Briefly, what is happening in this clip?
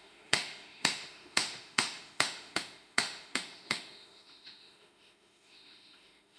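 Sharp impacts: one.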